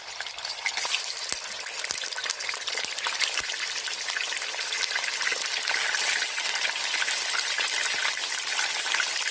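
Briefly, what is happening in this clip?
Chicken thigh pieces sizzling and crackling in hot sunflower oil in a granite-coated kazan.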